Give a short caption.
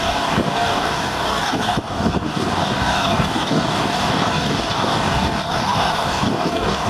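BCS 749 walk-behind tractor's 13-horsepower Honda gas engine running steadily under load, driving a Berta 26-inch flail mower through dry cornstalks and cowpea vines, with a steady high whine.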